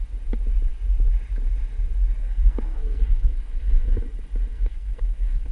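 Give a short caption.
Wind buffeting the microphone of a camera carried by a skier moving downhill: a steady low rumble, with skis scraping and chattering over packed snow.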